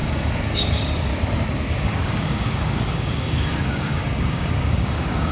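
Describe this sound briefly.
Steady road traffic noise: a continuous rumble from cars and motor scooters passing on the road.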